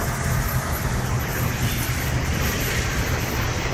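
Bus engine running steadily, a continuous low rumble with no break.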